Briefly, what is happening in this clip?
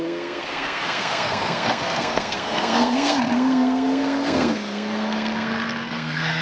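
Rally cars, among them Mitsubishi Lancer Evolutions and a BMW 1 Series, accelerating hard past one after another. Each engine note climbs, drops at a gear change and climbs again through the gears.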